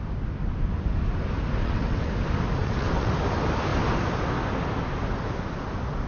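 Surf breaking on the shore: one wave's rush swells up about two seconds in, peaks, then washes back. Wind buffets the microphone throughout with a steady low rumble.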